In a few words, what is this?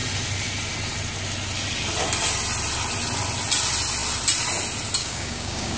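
frying food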